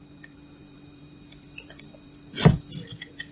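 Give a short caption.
Someone eating instant cup noodles.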